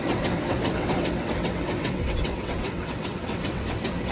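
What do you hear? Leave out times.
Automatic disposable face-mask making machine running.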